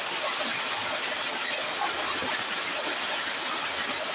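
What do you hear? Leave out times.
Steady rushing of slurry draining through plastic pipes into cloth sacks as the processing drums are unloaded, with a constant high-pitched whine over it.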